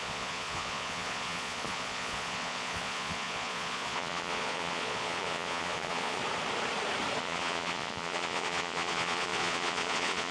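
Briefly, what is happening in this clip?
Small waterfall spilling over a rock ledge and water rushing down a rocky stream bed, a steady splashing rush.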